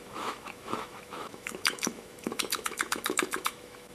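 Close-up chewing and crunching of the crisp chocolate biscuit layer of a Fazer Domino Mini cookie, eaten on its own without the filling. Softer at first, then a quick run of crisp crunches in the second half.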